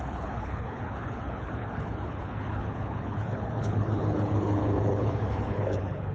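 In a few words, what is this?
traffic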